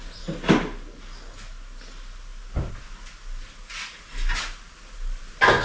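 A few separate sharp knocks and clicks, then a busier patch of clatter near the end.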